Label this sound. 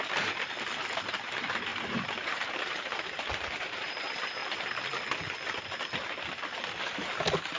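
rain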